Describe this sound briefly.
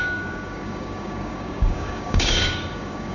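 Hand hammer striking a hot chisel driven into a glowing steel bar on an anvil, cutting the groove along which the bar will be split.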